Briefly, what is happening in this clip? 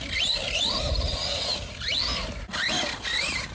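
Electric motor and drivetrain of an Arrma 1/10 RC monster truck whining, rising in pitch over and over as the throttle is punched.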